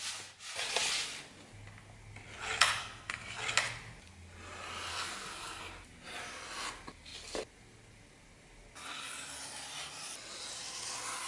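Snap-off utility knife blade drawn through thick leather along a steel ruler: a series of scraping cuts with a few sharp clicks between them, then one longer steady cut near the end.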